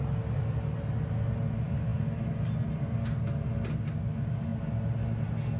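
Steady low roar of a busy commercial kitchen's cooking station, with a few sharp metal clinks of cooking utensils near the middle.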